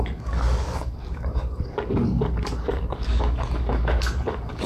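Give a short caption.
Close-miked eating: roast chicken pulled apart by hand and chewed, many small irregular clicks of biting and chewing.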